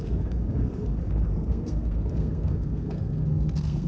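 Passenger airliner rolling along the runway, heard from inside the cabin: a loud, continuous low rumble of engines and wheels, with a steady low hum coming up about two and a half seconds in.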